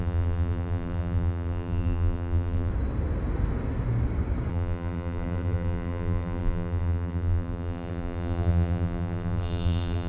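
Residential room tone: a steady low rumble with a hiss over it. A few faint high tones come and go, the clearest a brief high-pitched sound about nine and a half seconds in.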